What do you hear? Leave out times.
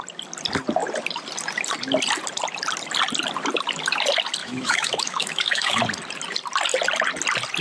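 Water trickling and splashing around a kayak being paddled, with drips running off the paddle blades and water moving against the hull.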